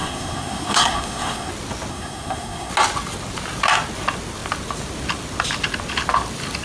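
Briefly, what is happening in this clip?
Irregular clicks and light knocks of plastic and metal parts being handled: the opened case, back cover and wiring of a disassembled twin-bell alarm clock.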